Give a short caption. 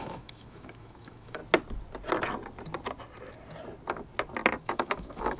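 Fishing gear being handled in a kayak: rattling, clicking and knocking, with about five short, louder swishing bursts, while a hooked northern pike is brought to the side by hand.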